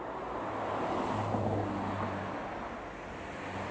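A vehicle engine running with a low, steady hum under a broad rushing noise that swells about a second in and then eases off.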